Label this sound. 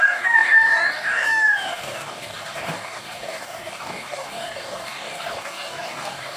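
rooster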